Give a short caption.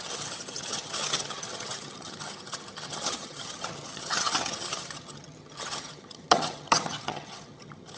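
Metal spoon scooping thick shrimp batter out of a plastic bowl into a plastic bag: the bag crinkles and the wet batter squishes, while the spoon scrapes and clicks against the bowl.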